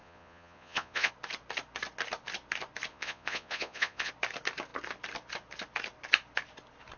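A deck of Wild Unknown Tarot cards being shuffled overhand, hand to hand: a quick run of light card slaps, several a second, starting about half a second in and stopping shortly before the end.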